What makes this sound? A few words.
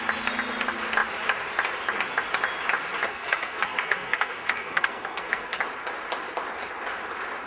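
audience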